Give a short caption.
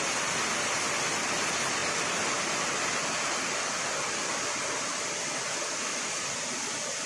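Heavy rain pouring down onto a flooded paved lane.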